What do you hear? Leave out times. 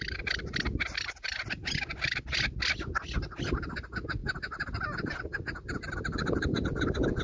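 Chukar partridges calling: a long, fast run of repeated clucking notes over a low wind rumble on the microphone.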